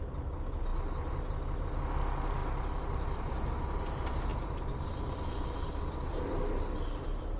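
Semi truck's diesel engine running steadily at low speed, a deep, even rumble heard from inside the cab.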